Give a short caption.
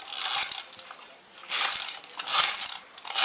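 Tin-toy walking bulldog's clockwork mechanism.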